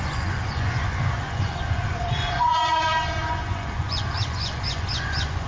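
Locomotive air horn: one short blast of about half a second, around two and a half seconds in, over a steady low rumble.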